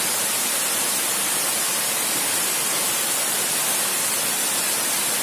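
Steady, even hiss, brightest in the high range, with no distinct events in it.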